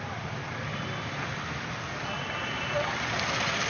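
Steady background noise, a hum and hiss with a few faint high tones, growing somewhat louder in the last second.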